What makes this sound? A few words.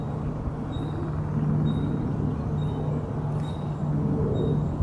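golf putt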